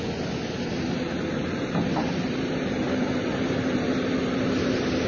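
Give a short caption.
Heavy diesel engines running hard under load as a trailer truck loaded with a concrete bridge girder strains through mud, pushed from behind by an excavator.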